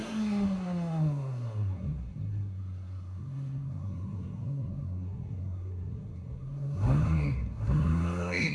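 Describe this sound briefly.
Turbocharged Toyota 2JZ inline-six in a 1965 Mustang revving.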